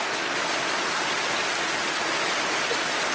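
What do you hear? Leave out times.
Small mountain stream cascading over mossy boulders into a shallow pool: a steady, even rush and splashing of water that does not change.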